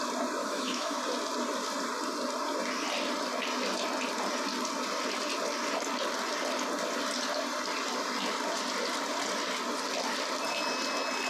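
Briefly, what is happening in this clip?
Water from a handheld salon shower sprayer rinsing hair over a wash basin.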